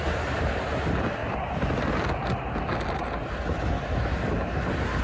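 Steady roar of heavy multi-lane freeway traffic, cars and tractor-trailers passing, with wind buffeting the microphone.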